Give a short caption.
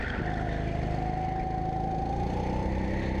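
Go-kart engine heard from on board.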